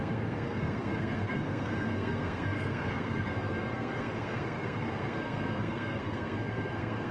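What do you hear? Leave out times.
Container flat wagons of a long freight train rolling past at reduced speed: a steady rumble of steel wheels on rail with a thin, steady high whine over it.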